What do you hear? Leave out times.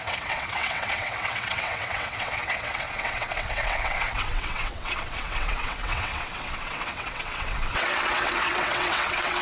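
Scattered light metallic clinks and rattles of camp cookware and utensils being handled.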